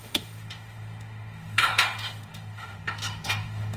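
Metal clinks and scrapes of a 7/8-inch socket on an extension bar being worked down over an exhaust oxygen sensor, loudest about two seconds in, over a steady low hum.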